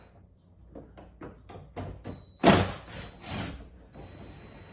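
Cordless drill-driver taking out the small bolt that holds an interior truck door handle: a run of short clicks, a sharp knock a little past halfway, then the drill running steadily with a thin high whine near the end.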